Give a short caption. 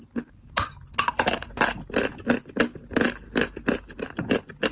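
Dry white chalk being bitten and chewed.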